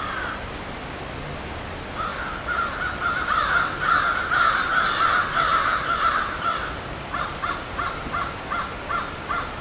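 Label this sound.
crow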